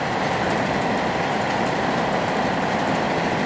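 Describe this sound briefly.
A tanker's in-line multi-cylinder diesel engine running steadily in the engine room.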